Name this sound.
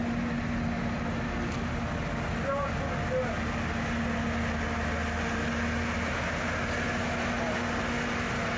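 excavator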